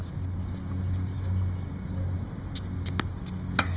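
A tennis ball struck with a racquet on a backhand near the end, a sharp pop just after a fainter click, over a steady low rumble of wind on the microphone.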